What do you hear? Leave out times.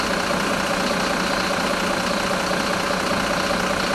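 Parked fire service vehicles with their diesel engines idling.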